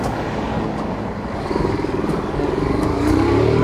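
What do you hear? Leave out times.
Motorcycle engine running while riding, heard with wind rush over the microphone.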